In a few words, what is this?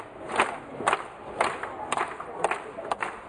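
crowd clapping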